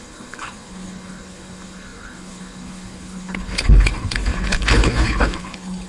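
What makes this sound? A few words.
knocks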